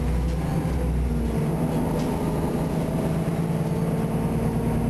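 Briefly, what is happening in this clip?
Solaris hybrid city bus heard from inside the passenger cabin while driving: a steady drivetrain hum with a couple of whining tones over low road rumble.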